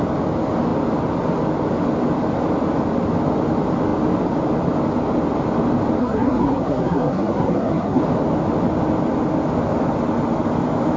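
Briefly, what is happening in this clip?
Steady engine drone with a low hum, unchanging throughout.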